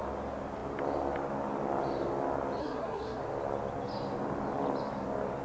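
North American AT-6 Texan trainers' radial piston engines droning overhead as the formation passes, a steady many-toned hum whose pitch drifts slowly.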